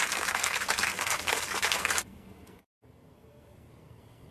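A dense crackling hiss that stops abruptly about two seconds in, then, after a brief silent cut, faint room tone.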